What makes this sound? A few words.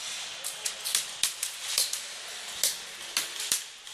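airsoft gun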